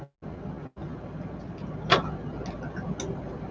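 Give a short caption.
Zip-top plastic bag being handled and opened by hand: scattered light clicks and crinkles.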